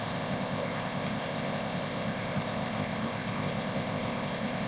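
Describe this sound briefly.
New Holland CR8090 twin-rotor combine running steadily under load while harvesting soybeans: a continuous machine drone of engine, rotors and header that grows gradually louder as the combine approaches.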